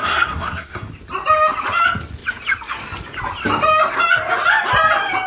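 A flock of near-grown Cornish Cross meat chickens calling in their pen: many short, high peeps and clucks overlapping one another.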